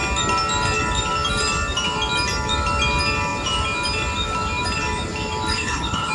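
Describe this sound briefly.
Koshi chimes, bamboo-tube wind chimes swayed by hand so the clapper inside strikes the tuned metal rods, giving many overlapping ringing notes.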